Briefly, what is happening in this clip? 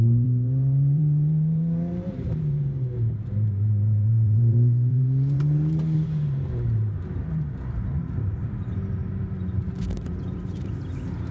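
BMW 335i's N54 twin-turbo inline-six heard from inside the cabin as the car is driven.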